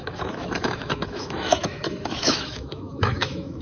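A small cardboard puzzle-cube box being pulled open by hand, its flaps and inner card tray scraping and flexing, with many scattered light clicks and scrapes.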